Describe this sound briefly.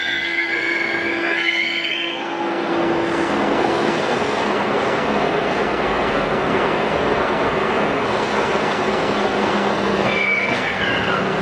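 Budd-built R32 subway train running past the platform and out of the station, a steady loud noise of wheels and motors.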